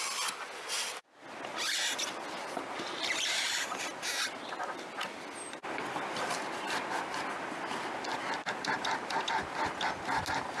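A serrated bread knife sawing and scraping through the cured Sika sealant bead that glues a solar panel's aluminium frame to the roof: a few louder scrapes early, then a run of quick, short rasping strokes in the second half.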